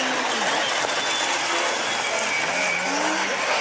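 Several rallycross cars racing past at full throttle, their engines revving, with pitches rising and falling as they change gear and overlap.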